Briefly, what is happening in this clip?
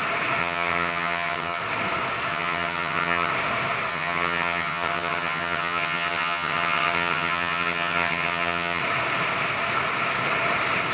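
Kymco Agility City 125 scooter's single-cylinder four-stroke engine running steadily at a cruise of about 45 km/h, with steady wind and road noise.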